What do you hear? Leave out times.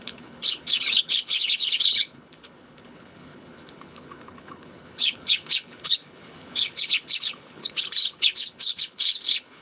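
A flock of Eurasian tree sparrows chirping in quick clusters of short, sharp chirps, on and off all through.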